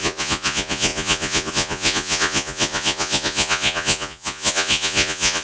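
An Animal Spirit oracle card deck being shuffled by hand: a fast, even patter of card clicks, about ten a second, with a brief pause about four seconds in.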